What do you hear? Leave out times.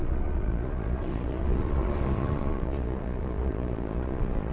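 Inside a city bus on the move: the drivetrain's whine falls as the bus slows.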